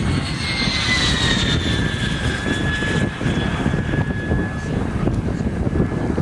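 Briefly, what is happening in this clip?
Turbine-powered radio-controlled Jet Legend F-16 model jet in flight: a high, steady turbine whine.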